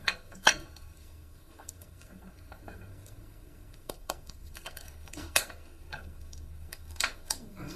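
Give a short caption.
Thin plastic dessert cup clicking and crackling as it is squeezed and pressed upside down on a ceramic plate to release a flan, with scattered sharp clicks and light knocks.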